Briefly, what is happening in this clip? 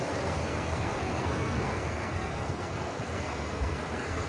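A multi-storey concrete apartment building collapsing in an earthquake.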